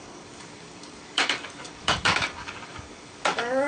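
Crackling and sharp clicks from a roll of Mentos being unwrapped by hand, in a few separate bursts. A short rising voice-like sound comes near the end.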